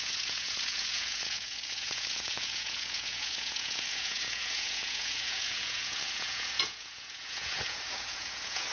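Fried rice sizzling in a hot nonstick wok as brown sauce is poured in and stirred, with a steady frying hiss and faint spatula ticks against the pan. There is one sharp click about six and a half seconds in.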